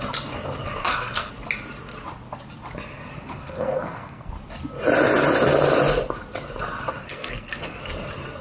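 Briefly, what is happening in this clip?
Eating sounds.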